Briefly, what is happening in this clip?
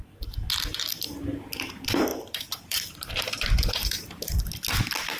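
Clear plastic shrink-wrap being picked at, peeled and torn off a sealed smartphone box, crinkling and crackling in irregular bursts.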